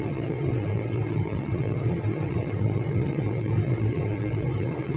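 Steady low mechanical hum with a rumble, even and unbroken.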